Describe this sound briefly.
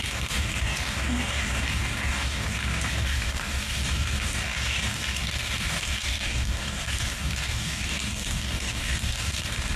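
Batter-coated perilla leaves sizzling and crackling steadily in hot oil in a frying pan.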